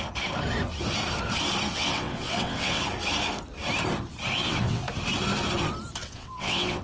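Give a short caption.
Electric RC rock crawlers' motors and gearboxes whirring in stops and starts, with tyres scrabbling and rubbing over rusty sheet-metal car bodies, under a thin steady high whine.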